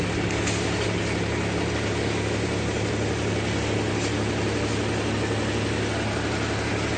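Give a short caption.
John Deere 5310 tractor's three-cylinder diesel engine running steadily under load while it powers a rotavator mulching banana trash into the soil.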